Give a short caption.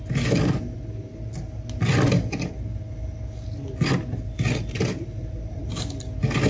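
A metal spoon scraping and digging into thick, soft freezer frost.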